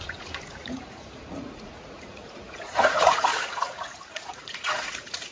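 Hot-spring bath water splashing and trickling as a person stands up and climbs out, with the loudest splash about two and a half seconds in and water running and dripping off after it.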